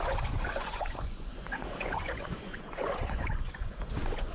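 Shallow river water sloshing and splashing close by in irregular bursts, over a low rumble.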